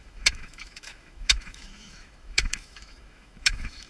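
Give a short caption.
A hand tool chopping into ice packed in sawdust.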